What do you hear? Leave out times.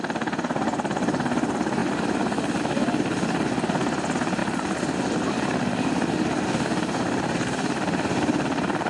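Sikorsky UH-60 Black Hawk's twin turboshaft engines and rotors running on the ground: a steady, loud rush of rotor noise with a constant high turbine whine.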